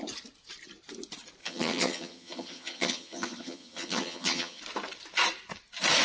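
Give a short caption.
Hollow fired clay bricks clinking and knocking against one another as they are lifted off a stack and set down, in irregular sharp knocks.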